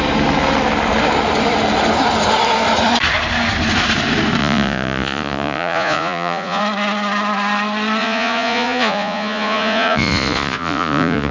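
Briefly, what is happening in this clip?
Rally cars' turbocharged engines revving hard as they pass, the pitch climbing and dropping through gear changes, in several short clips cut one after another.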